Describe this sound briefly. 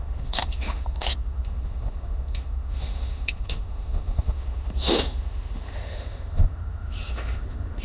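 Hand-held camera and light rig being handled close to the microphone.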